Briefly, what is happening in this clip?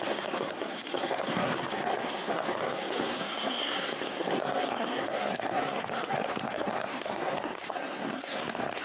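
Soaring Spirit cone fireworks fountain burning: a steady rushing hiss shot through with many fine crackles as it throws up sparks.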